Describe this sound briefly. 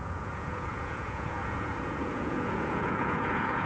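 Bombardier CRJ regional jet's twin rear-mounted turbofans at takeoff power as it climbs out: a rushing jet noise growing steadily louder.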